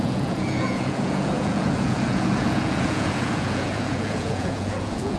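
An engine running steadily, a low hum over a haze of background noise.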